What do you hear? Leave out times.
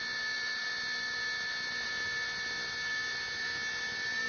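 Router with a 1/4-inch cutter running steadily.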